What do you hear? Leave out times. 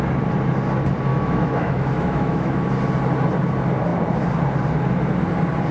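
Kintetsu 5211-series electric train running at steady speed between stations, heard inside motor car Mo 5261: a continuous, even rumble of motors and wheels on the rails with a faint steady whine above it.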